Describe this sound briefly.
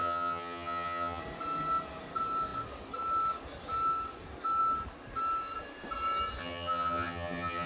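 An Alstom metro train rolls slowly past.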